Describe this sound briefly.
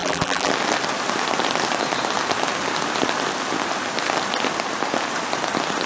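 Steady rain falling, with the fine ticks of many drops striking close by.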